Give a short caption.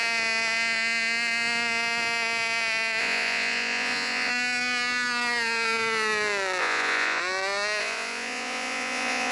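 Model airplane engine being started: several sharp clicks as the propeller is flipped.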